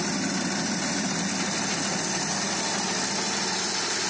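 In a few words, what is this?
reaper engine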